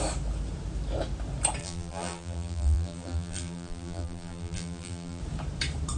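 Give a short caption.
Close-up chewing of braised pork belly: wet mouth smacks and clicks at irregular intervals.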